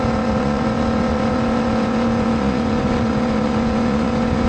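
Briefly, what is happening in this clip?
2019 Royal Enfield Continental GT 650's parallel-twin engine through a Diablo full aftermarket exhaust, pulling at a steady, slowly rising pitch while cruising.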